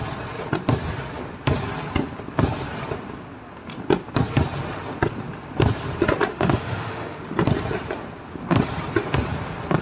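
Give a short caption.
Aerial firework shells bursting overhead in an irregular series of sharp bangs, with noise filling the gaps between them.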